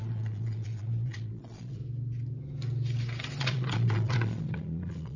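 Handling noise from a model-aircraft kit: light taps as thin balsa parts are set down, and a paper instruction sheet rustling as it is picked up about three and a half seconds in, over a steady low hum.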